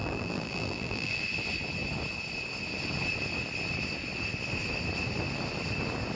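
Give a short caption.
B-1B Lancer's General Electric F101 turbofan jet engines running with a steady high whine over a broad rumble.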